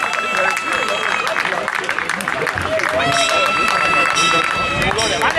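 Small crowd of spectators clapping and calling out in celebration of a goal, with scattered sharp claps throughout. Two long steady high tones sound over them, each lasting about a second and a half.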